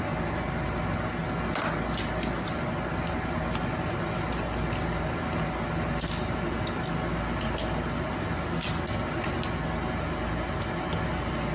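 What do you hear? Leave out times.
Small sharp clicks and light metallic taps of a precision screwdriver and tiny screws being worked inside an opened laptop.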